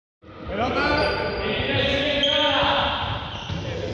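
Small rubber balls bouncing and thudding on a sports hall floor, starting about half a second in, with the hall's echo around them. Several young people's voices call out at the same time.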